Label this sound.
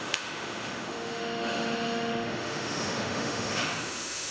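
cutting torch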